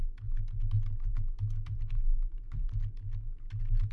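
Computer keyboard typing: a quick, continuous run of keystroke clicks over a low steady hum.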